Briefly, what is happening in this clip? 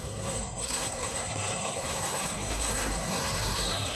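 WPL B24 GAZ-66 6x6 RC truck's small electric motor and gearbox running faintly as it drives slowly past, with a low rumble that swells as it passes and a few light knocks from its wheels on the wooden boards.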